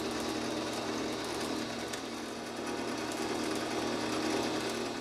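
Bench drill press motor running with a small bit drilling holes in a thin aluminum disc, the recording sped up sevenfold into a rapid, steady mechanical chatter.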